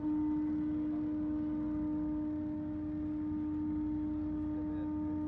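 Ship's horn of the Polish full-rigged training ship Dar Młodzieży sounding one long, steady low blast as she leaves port. It starts a moment in and holds without a break.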